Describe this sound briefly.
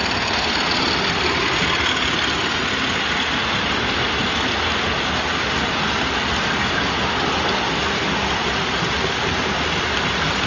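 OO gauge model diesel locomotive and its coaches running round the layout.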